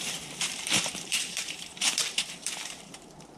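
Dry leaves and twigs crackling and crinkling in irregular sharp clicks, which thin out near the end.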